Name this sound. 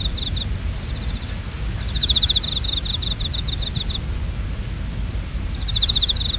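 cricket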